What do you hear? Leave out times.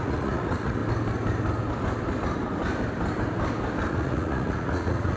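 1933 John Deere GPO tractor's two-cylinder engine running steadily as the tractor is driven along, with a fast, even beat of firing pulses.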